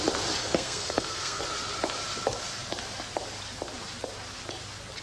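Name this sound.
clicking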